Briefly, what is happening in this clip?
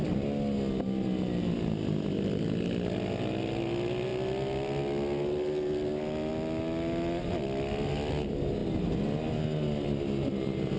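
A stock 140cc single-cylinder four-stroke pit bike engine heard on board while racing. It revs up hard along the straights and drops sharply into each corner, again and again, over a steady rush of wind.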